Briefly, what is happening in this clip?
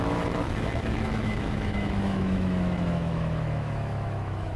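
Ducati Scrambler 800's air-cooled L-twin through a Termignoni exhaust while riding: the revs climb through several gear changes.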